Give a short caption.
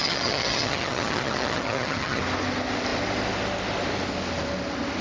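Mobile crane's diesel engine running steadily as it lowers a tram onto the rails.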